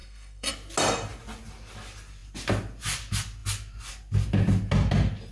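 Kitchen handling sounds: a sharp click about half a second in as a kitchen knife is set down on the counter, then a run of short knocks and, near the end, several low thumps as hands press and pat a sheet of gnocchi dough on a wooden cutting board.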